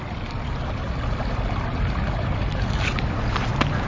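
Shallow creek water flowing steadily, with a few faint clicks near the end.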